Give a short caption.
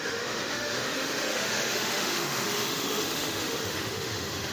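Autocar garbage truck's diesel engine running while its McNeilus automated side-loader arm lowers and releases a cart.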